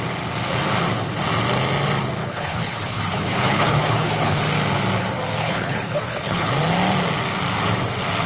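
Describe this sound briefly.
Several demolition derby trucks' engines running loud together, with engines repeatedly revved up and back down.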